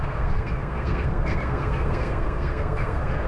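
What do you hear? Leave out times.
Wind rumbling on the microphone, with birds calling over it.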